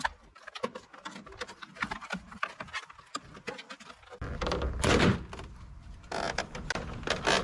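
Plastic trim clips snapping loose and plastic rattling as the grille's side trim piece is pried off a Chevrolet Silverado HD by hand. Small clicks and creaks at first, one loud snap about five seconds in, then a quick run of clicks near the end.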